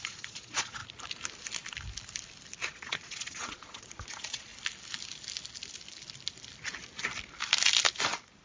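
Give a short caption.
Floam slime, packed with tiny foam beads and sequins, being squeezed, folded and pressed by hand. The beads give off dense, irregular crackling and crunching that comes in waves with each squeeze.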